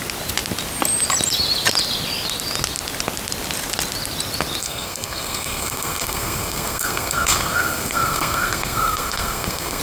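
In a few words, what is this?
bird and fire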